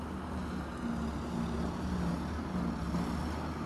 Snowblowers in the suburbs of Chicago after first snowstorm of the year
snowblowers, shovels, passenger plane on approach, Mt. Prospect, Illinois, Chicago, snow